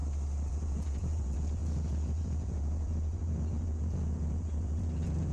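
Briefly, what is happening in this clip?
Scania OmniLink CL94UB city bus heard from inside the cabin.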